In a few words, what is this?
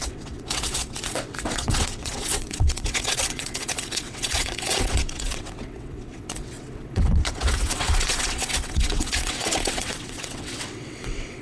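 card pack wrapper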